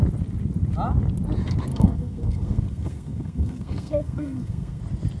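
Wind buffeting the microphone and irregular rattling and knocking of bicycles ridden over a bumpy dirt road, with brief snatches of voices.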